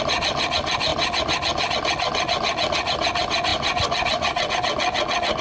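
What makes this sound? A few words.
sharpening stone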